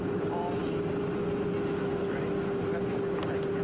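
Boeing 737-400 cabin noise while taxiing, with its CFM56-3 engines running steadily at low power: a constant loud drone carrying one steady mid-pitched tone.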